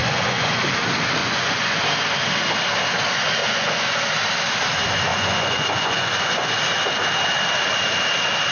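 Ol49 steam locomotive hissing steam steadily, with a thin steady high tone joining about halfway and a few light metallic clicks.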